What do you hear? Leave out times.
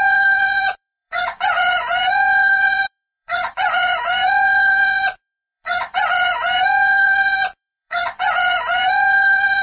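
A rooster's cock-a-doodle-doo crow looped as a phone ringtone.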